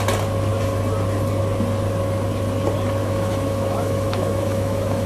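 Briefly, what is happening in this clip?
Gas-fired rotisserie with spits of whole chickens turning.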